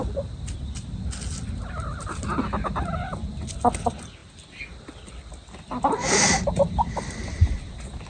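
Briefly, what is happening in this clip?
Ameraucana hens clucking softly as they forage.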